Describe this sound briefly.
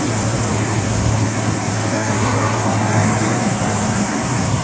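Steady road traffic noise: a continuous low rumble and hiss of cars, with no distinct events.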